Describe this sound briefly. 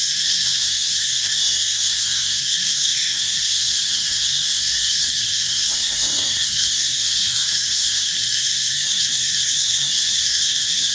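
Steady chorus of insects: a dense, high-pitched drone that holds at one level without a break.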